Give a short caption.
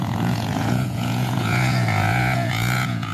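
ATV and small dirt bike engines revving hard, rising and falling in pitch again and again under throttle.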